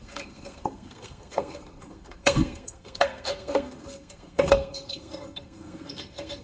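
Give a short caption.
Metal clinking, scraping and tapping as an old parking-brake cable and its coiled spring are worked loose from a drum-brake backing plate. There are scattered small clicks and a few sharper knocks.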